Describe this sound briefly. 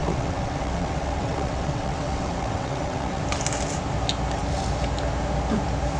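Steady background hum, with a few level tones over a low rumble.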